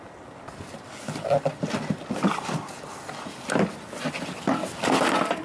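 Large cardboard shipping box being opened and its inner box slid out of the outer sleeve: cardboard scraping and rustling, with a sharp knock about three and a half seconds in and a cluster of louder knocks and thumps around four and a half seconds in.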